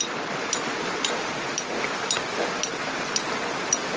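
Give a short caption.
Steady rushing of water from a mountain stream.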